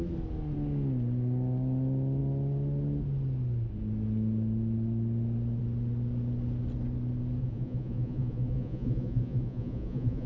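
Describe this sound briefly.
Honda Civic Si's 2.4-litre four-cylinder through an Invidia N1 cat-back and Magnaflow mid-pipe, heard inside the cabin. The revs climb and fall several times, dropping suddenly at gear changes.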